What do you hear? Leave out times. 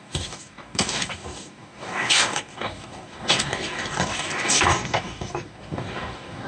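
Paper and cardboard rustling and sliding in short irregular bursts: a vinyl record jacket and its paper inserts being handled, and a folded poster pulled out.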